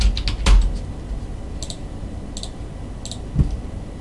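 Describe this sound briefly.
Typing on a computer keyboard: key clicks in irregular spurts with short pauses, and a few louder key strikes.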